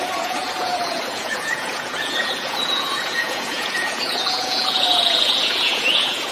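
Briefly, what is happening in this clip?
Birds chirping and calling over a steady running stream.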